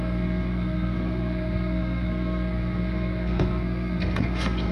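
Steady electrical hum of an egg incubator running, with a couple of faint short clicks near the end.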